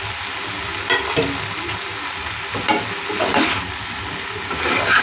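Steel spatula stirring chopped spine gourd into a frying tomato-onion masala in a steel pot. A steady sizzle runs under a few sharp scrapes and clinks of the spatula against the pot.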